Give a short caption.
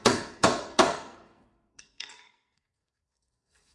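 Hammer blows on metal, a quick run of about eight strikes.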